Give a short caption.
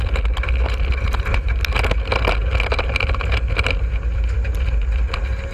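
Dirt-track race car's engine running hard, heard from inside the caged cockpit, with constant rattling and knocking as the car goes over the rough track. The engine sound eases briefly a few times before picking up again.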